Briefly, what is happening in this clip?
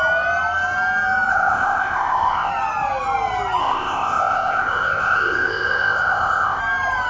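Several fire truck sirens sounding at once, their wails rising and falling out of step with one another.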